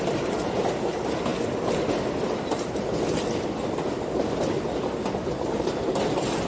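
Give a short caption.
W subway train running along elevated steel track: a steady rumble of wheels on rail with irregular clicks over the rail joints.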